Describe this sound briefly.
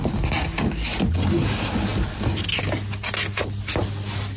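Paper handling: the pages of a book and a magazine being turned and handled, with a few sharp knocks and scrapes over a faint low hum.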